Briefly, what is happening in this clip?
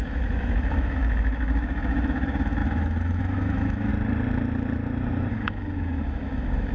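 Suzuki Inazuma GW250's 248 cc parallel-twin engine running as the motorcycle rides slowly through street traffic.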